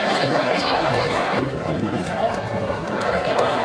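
Overlapping voices of several people talking and calling out, an indistinct chatter with no single clear speaker, with a few faint short clicks.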